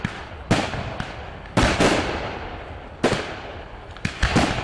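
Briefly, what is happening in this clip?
Aerial fireworks bursting overhead.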